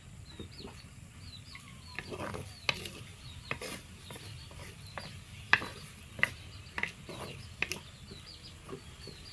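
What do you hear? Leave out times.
Wooden spatula stirring sliced radish in a clay pot, with irregular sharp knocks and scrapes of the spatula against the pot.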